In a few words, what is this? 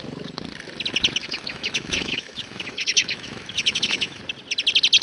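songbird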